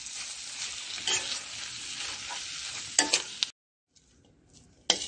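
Egg and vegetable mixture sizzling in oil in a stainless steel kadai while being stirred with a spatula, which scrapes sharply against the pan a few times as the mixture is cooked down until dry. About two-thirds of the way through, the sizzle cuts out briefly and comes back fainter.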